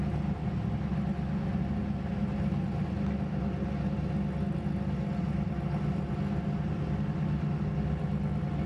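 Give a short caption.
Twin-turbo small-block Chevy V8 drag car idling steadily.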